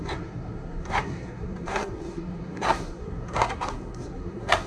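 Pencil sketching on a stretched canvas: a series of short strokes, about eight in five seconds, as lines are drawn.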